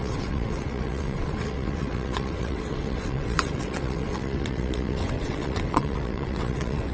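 Steady low hum of a car cabin with a few faint clicks and taps of a Zippo butane lighter insert's cardboard-and-plastic box being handled as the insert is worked out of it.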